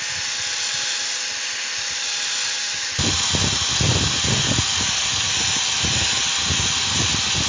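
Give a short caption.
Electric angle grinder running with a steady whine as its abrasive disc grinds rust off the edge of a steel chopping blade, with a dense grinding hiss that exposes bright metal.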